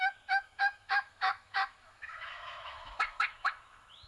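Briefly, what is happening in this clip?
Wild turkey gobblers gobbling again and again, several birds answering one another at varying distances.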